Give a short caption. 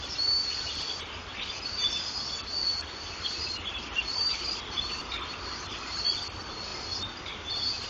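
A huge flock of birds calling from trees: a dense, continuous chatter of many short, high calls overlapping one another, swelling and easing in loudness.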